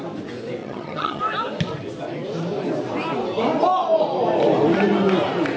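Several people's voices talking and calling out over one another at a football pitch, with a short knock about one and a half seconds in.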